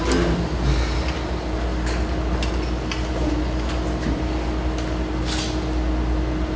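Steady room hum with a faint constant low tone. Right at the start comes a loud, brief scuffing noise, followed by a few faint clicks and shuffles.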